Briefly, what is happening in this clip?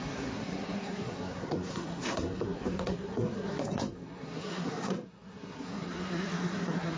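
Diesel pump nozzle and hose being handled at a filling-station pump, with several sharp clicks and knocks over a steady mechanical hum.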